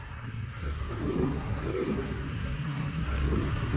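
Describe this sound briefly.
Magpie pouter pigeons cooing: about five low coos, each with a rolling pitch.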